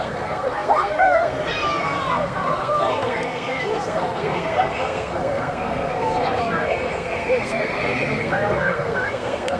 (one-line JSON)
{"title": "Oyonnax, France - Lac Genin (Oyonnax - Ain)", "date": "2022-08-28 14:00:00", "description": "Lac Genin (Oyonnax - Ain)\nDernier week-end avant la rentrée scolaire\nLe soleil joue avec les nuages, la température de l'eau est propice aux baignades\nla situation topographique du lac (dans une cuvette) induit une lecture très claire du paysage sonore.\nZOOM F3 + Neuman KM184", "latitude": "46.22", "longitude": "5.70", "altitude": "847", "timezone": "Europe/Paris"}